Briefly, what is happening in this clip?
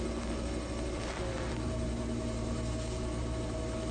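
Electric potter's wheel motor running with a steady hum while the wheel turns a plate for banding slip onto its rim.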